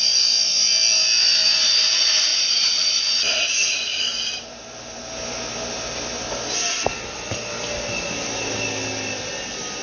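Bench grinder wheel grinding the cut end of a metal hanger arm, rounding off its edges: a harsh, steady grind for about five seconds. The piece then comes off the wheel and the grinder keeps running unloaded with a lower, steady hum, with one click partway through.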